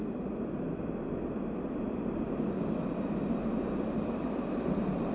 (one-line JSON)
{"title": "Rue du Château d'Eau, Bordeaux, France - Tramway UFO", "date": "2022-02-12 08:05:00", "description": "A real architectural UFO, the former “Caisse d’épargne” of the architects Edmond Lay, Pierre Layré-Cassou and Pierre Dugravier was built in 1977 and became in 2014 the brutalist building of Bordeaux classified as a historical monument.", "latitude": "44.84", "longitude": "-0.58", "altitude": "21", "timezone": "Europe/Paris"}